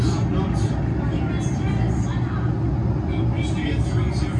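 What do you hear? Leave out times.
Steady low rumble and rushing of bubbles streaming past a submarine ride's porthole as it dives, heard inside the cabin.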